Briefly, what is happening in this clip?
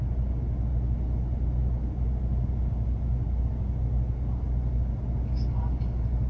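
Steady low drone of an idling semi-truck engine, heard inside the cab. Faint snatches of film dialogue from a TV break in now and then.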